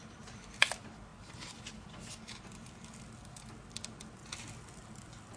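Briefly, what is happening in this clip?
Backing paper being peeled off a strip of Toyota aluminium tape.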